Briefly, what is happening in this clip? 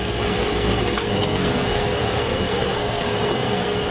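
Table saw running and cutting walnut strips along its fence, the motor giving a steady hum under the noise of the blade in the wood.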